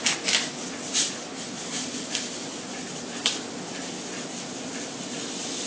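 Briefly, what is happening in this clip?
Paper packet of vanilla sugar crinkling and clicking as it is handled and shaken over a bowl.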